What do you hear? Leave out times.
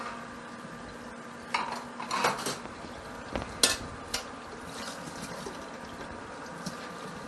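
Dishes being hand-washed in a stainless steel sink: a pot and a metal spoon clink against the sink and each other several times.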